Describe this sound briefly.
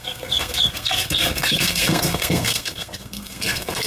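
Ducklings peeping: short, high, falling peeps in scattered runs.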